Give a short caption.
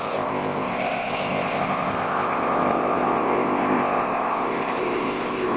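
ST43 (Electroputere 060DA) diesel locomotive, with its Sulzer twelve-cylinder engine, running under load as it hauls a mixed freight train, over the rumble of the wagons.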